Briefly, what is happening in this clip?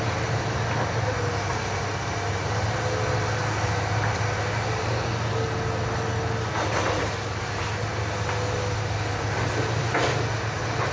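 Hitachi EX200 excavator's diesel engine running steadily at a distance, with a faint whine that comes and goes as it works. A few sharp knocks cut through.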